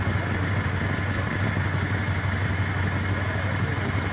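Steady low hum of slow-moving escort vehicle engines running close by, with even street noise and no distinct events.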